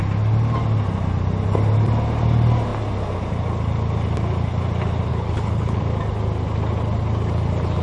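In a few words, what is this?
tractor engine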